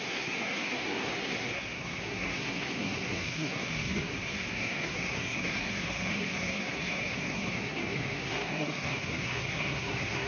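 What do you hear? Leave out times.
A self-serve car wash's high-pressure wand spraying water onto a pickup, a steady loud hiss over a low hum.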